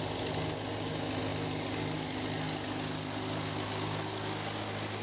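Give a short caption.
Vintage farm tractor engines running as the tractors drive past one after another.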